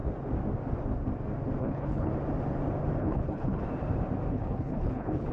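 Motorcycle in motion on the road: a loud, steady rumble of wind buffeting the microphone mixed with the engine running.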